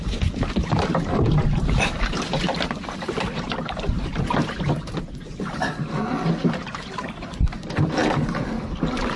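Irregular knocks and bumps on a small wooden boat's planks as a person moves about on board, over water slapping against the hull.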